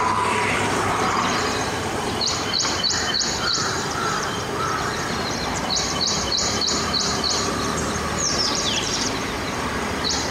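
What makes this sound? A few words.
bird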